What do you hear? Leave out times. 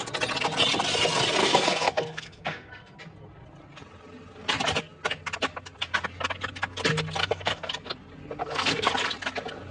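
Plastic toys crushed under a car tyre.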